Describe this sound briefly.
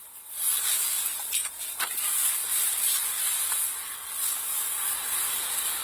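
Steady loud hiss of rushing air inside a car cabin, with a few faint clicks.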